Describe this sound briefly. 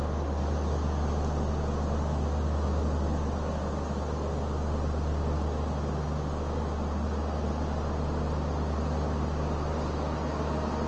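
Indian Railways LHB air-conditioned passenger coaches rolling slowly past: a steady low hum over a constant rumble, slowly getting quieter.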